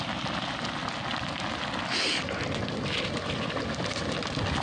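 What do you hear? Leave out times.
Open wood fire of sticks and twigs crackling and popping under a cooking pot, with scattered sharp snaps. A few louder knocks stand out.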